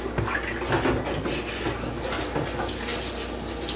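Kitchen faucet running into a stainless steel sink while hands are rinsed under the stream, with a few faint knocks.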